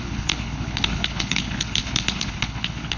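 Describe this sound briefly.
Fireworks going off.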